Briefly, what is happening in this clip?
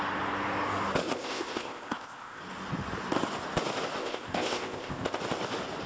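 Brightsky Show King 36-shot consumer firework barrage firing: a rapid run of sharp bangs from shots launching and bursting, over a continuous noisy hiss.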